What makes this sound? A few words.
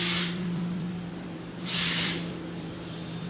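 hairspray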